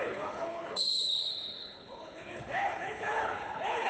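A referee's whistle gives one sharp, high, steady blast about a second in and rings on briefly in the large hall, restarting the wrestling bout. Voices shout around it, loudest in the second half.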